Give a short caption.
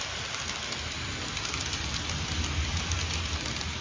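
N scale model train of bi-level coaches rolling along the track: a faint rattling hiss dotted with fine clicks from the wheels.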